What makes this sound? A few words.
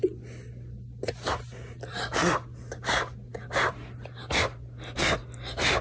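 dog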